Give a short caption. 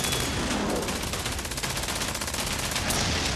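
Rapid, continuous machine-gun fire from WW2 fighter planes in a dogfight.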